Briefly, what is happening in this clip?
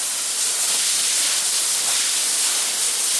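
Sped-up carpet washing.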